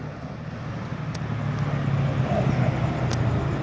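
A motor vehicle's steady low engine hum over road noise, slowly growing louder.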